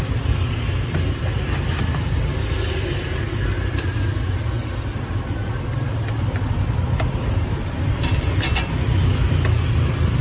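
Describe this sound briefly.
Steady low rumble of street traffic, with a few light clicks and taps now and then.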